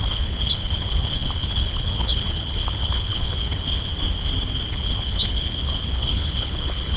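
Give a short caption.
An insect's steady high-pitched trill, one unbroken tone.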